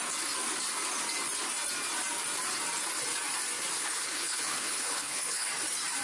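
Many large Krampus bells worn on the costumes' belts jangle and clang without pause as the fur-clad Krampus figures run and leap, a dense, steady metallic din.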